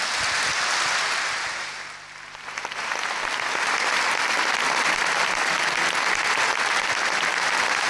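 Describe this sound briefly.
Large audience applauding.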